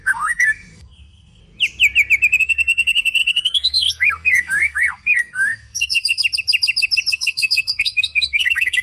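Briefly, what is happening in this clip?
White-rumped shama (murai batu) singing loudly in varied phrases: fast trills of rapidly repeated notes and quick rising whistled sweeps, with short pauses between phrases.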